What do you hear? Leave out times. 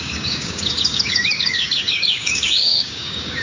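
Songbirds chirping and singing: a quick run of repeated notes and several whistled slurs, over a steady low background rumble of outdoor noise.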